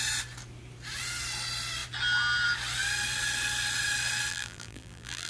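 LEGO Mindstorms EV3 robot's large motors whining as it drives forward and spins. The sound comes in four runs with short pauses between, each rising in pitch as the motors spin up.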